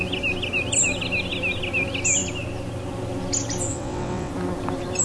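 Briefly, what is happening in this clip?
Mosquitoes whining steadily.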